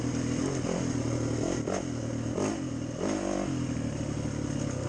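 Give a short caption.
Dirt bike engine being ridden.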